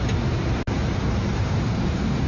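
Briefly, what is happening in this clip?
Sport motorcycle engine running steadily, with a low rumble, amid street traffic noise.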